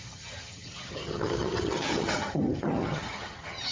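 A kitten meowing, with a high call at the very end, and a couple of sharp clicks and clinks from the plate in between.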